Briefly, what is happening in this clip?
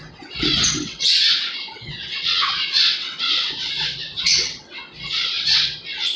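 Lovebirds chattering.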